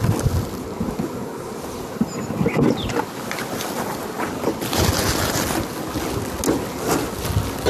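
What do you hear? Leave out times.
Honeybees buzzing around open hives, with scattered knocks and clicks throughout.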